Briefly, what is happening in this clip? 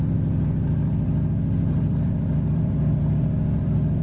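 1968 Chevrolet C20 pickup's engine idling steadily.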